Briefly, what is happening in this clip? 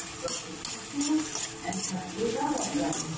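Jungle snails in their shells being stirred with a metal spoon in a wok of hot oil with garlic and onion: a steady sizzle with irregular clicks and scrapes as the spoon knocks against the shells and the pan.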